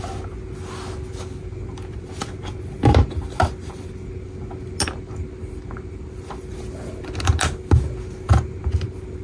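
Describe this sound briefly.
Plastic Lego pieces clicking and clattering as they are handled and pressed together: scattered sharp clicks.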